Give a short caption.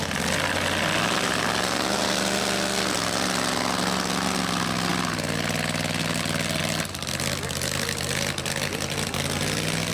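Supercharged V8 of a 1959 Cadillac Coupe DeVille drag car running at low speed, its pitch rising and falling gently as it is driven slowly.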